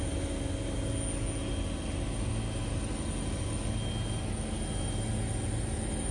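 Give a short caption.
Steady drone of a helicopter in flight, heard from inside the cabin: rotor and turbine noise with a thin, constant high whine.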